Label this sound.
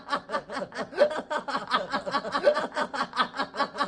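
laughter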